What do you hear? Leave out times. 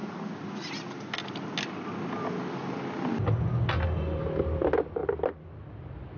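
Screwdriver clicking and scraping against bolts in the plastic housing of an electric knapsack sprayer as its bottom cover is unscrewed.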